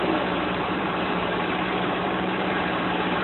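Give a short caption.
Vehicle engine idling steadily, heard from inside the cab: an even hum with a steady low tone that does not change.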